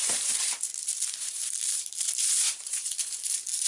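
Gift wrapping paper being torn open and crumpled by hand: a run of irregular rustling rips, loudest a little past halfway.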